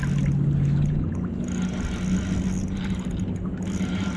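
Low, steady hum of a distant motor, stepping up to a higher pitch about one and a half seconds in.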